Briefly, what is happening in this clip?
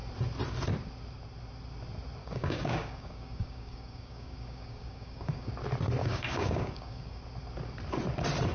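Golden retriever tearing and chewing a cardboard box.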